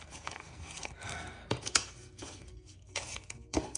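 Paper banknotes rustling and snapping as a small stack of bills is handled and flipped through by hand, with one sharper crisp snap about one and a half seconds in.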